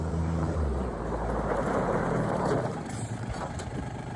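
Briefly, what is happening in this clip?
John Deere Gator utility vehicle driving up and passing close by on gravel. Its engine note is steady.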